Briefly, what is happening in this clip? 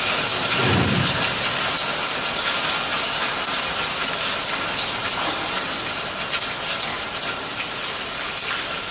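Rain-and-thunder soundscape playing as the dance's accompaniment.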